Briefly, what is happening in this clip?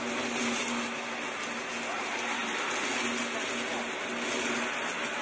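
CNC router spindle running and cutting into a foam block with a long bit: a steady whine over a rushing hiss, swelling and easing as the cutter moves through the block.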